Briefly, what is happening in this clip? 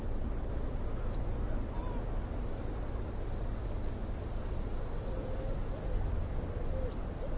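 Steady low roar of ocean surf breaking along the beach, mixed with wind noise on the microphone.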